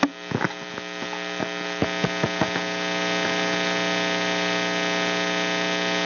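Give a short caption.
Steady electrical mains hum, a buzz with many evenly spaced overtones, in the meeting's audio feed.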